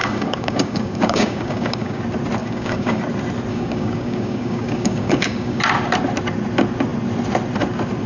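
Irregular light clicks and taps of a 4 mm Allen wrench and hands working the bolts of a motorcycle fairing speaker, with a louder cluster of knocks about five and a half seconds in, over a steady low hum.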